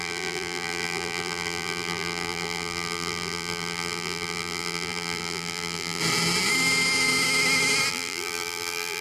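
Several radio-controlled racing boats running at speed, their motors blending into a steady high-pitched buzz of overlapping tones. Some of the tones shift in pitch about six and a half and eight and a half seconds in.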